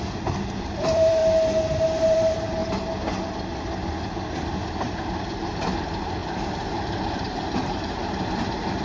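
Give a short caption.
Passenger railway coaches rolling past on the track, wheels clicking over rail joints, with a ČSD T435 diesel locomotive pushing at the rear of the train.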